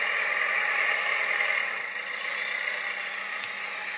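1/14-scale RC articulated dump truck driving, its onboard sound module playing a simulated diesel engine running steadily. It grows slightly quieter about two seconds in.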